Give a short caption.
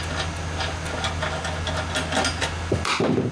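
Small metallic clicks and ticks as the thumbscrews are worked loose and a sheet-metal blanking plate is taken off an HP LaserJet's lower EIO slot.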